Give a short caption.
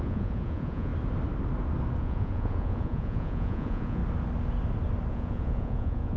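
Car driving slowly along a paved road: a steady low rumble of engine and tyres.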